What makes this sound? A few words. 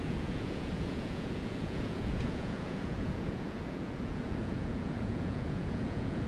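ocean waves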